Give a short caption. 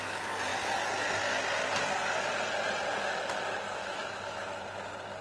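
HO-scale model electric train running on sectional track, its motor and wheels making a steady rolling noise.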